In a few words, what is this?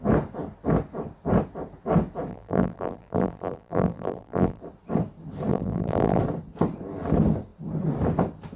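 inflatable toy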